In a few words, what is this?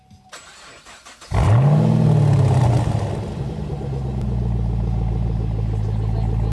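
car engine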